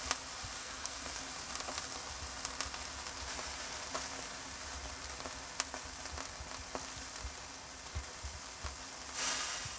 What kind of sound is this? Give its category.
Soundscapes > Indoors